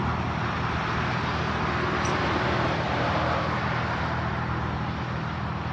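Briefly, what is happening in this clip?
Road traffic: cars driving past with a steady hiss of tyres and engines.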